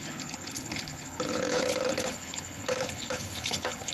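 A hand squishing and kneading a thick fish-roe and gram-flour batter in a small steel bowl: a squelchy stretch of mixing about one and a half seconds in, then a few short metallic clinks as fingers and the bowl knock together.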